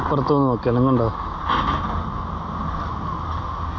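A person's voice speaks briefly for about the first second, then a steady low hum carries on beneath.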